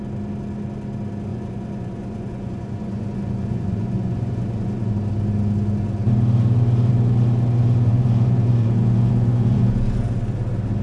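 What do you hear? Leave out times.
Refrigerated drink vending machines humming: a steady low electrical hum with a faint whir of cooling machinery.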